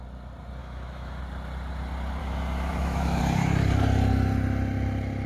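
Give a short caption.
Three-wheeler auto-rickshaw driving past close by.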